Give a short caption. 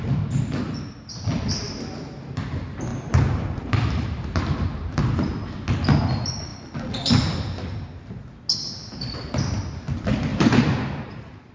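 Basketball dribbled on a hardwood gym floor, with players' footfalls and sneakers squeaking on the court, echoing in the gym.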